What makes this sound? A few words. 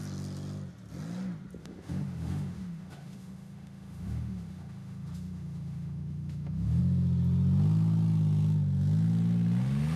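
car burnout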